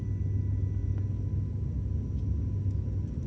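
Steady low drone of an ATR 72's twin turboprop engines and propellers, heard inside the passenger cabin during the landing approach, with faint steady high tones above it.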